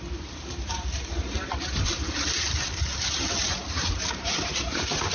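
Metallic tinsel streamers of a cat wand toy rustling and crinkling as a kitten bats at them. The sound is faint and busiest from about one and a half seconds in, with a few sharp clicks near the end.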